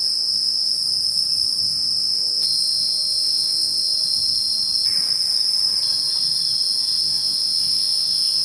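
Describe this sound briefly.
A steady, high-pitched insect chorus with an unbroken shrill drone and a faint fast pulsing. A few faint short chirps sound over it now and then.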